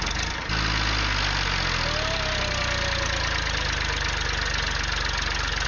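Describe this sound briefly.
Scattered knocks and faint chirps.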